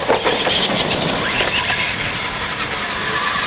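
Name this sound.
RC truck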